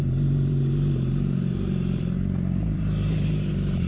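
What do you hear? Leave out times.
A few clicks and knocks.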